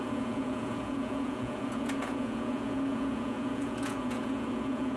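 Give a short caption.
Steady, unchanging drone of a lampworking torch burning at the bench, a hum mixed with the rush of gas.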